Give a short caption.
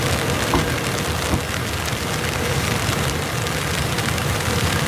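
A train rolling through the station: a steady low rumble and rolling noise from wheels on rail, with a couple of brief faint squeals.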